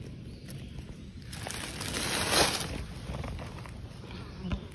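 Dry leaf litter rustling and crinkling, swelling for about a second and a half to a peak and dying away, followed by a few faint ticks.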